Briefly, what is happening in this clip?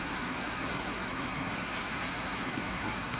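Heavy diesel truck engines idling steadily, the working engines of the crane and recovery vehicles lifting a semi-trailer out of a ditch.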